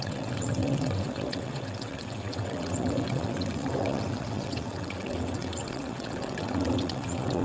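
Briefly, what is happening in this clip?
Small forest stream trickling and pouring steadily.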